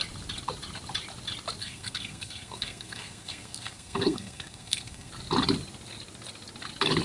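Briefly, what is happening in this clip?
Sea water lapping and dripping against a small boat's hull.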